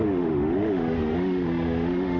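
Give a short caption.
Yamaha YZ250F's four-stroke single-cylinder engine under hard riding, heard from on the bike: its pitch climbs and drops again and again as the throttle is opened and closed through the track's straights and turns.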